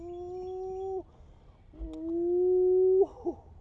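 A man's drawn-out laughter, held as two long, high, steady cries of a bit over a second each. The second cry is louder and rises slightly before breaking off.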